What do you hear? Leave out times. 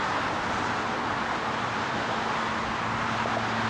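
Road traffic: a steady hiss of passing tyres and wind.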